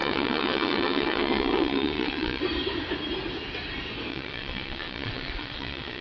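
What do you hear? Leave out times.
Freight train rolling past: the steel wheels of covered hoppers and tank cars running on the rails in a steady, continuous noise.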